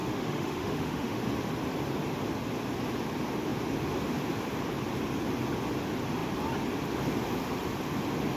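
Whitewater rapids of a rocky mountain river rushing steadily and loudly.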